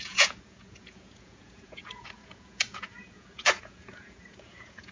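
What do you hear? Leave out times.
A toddler slurping and chewing lo mein noodles fed from a fork.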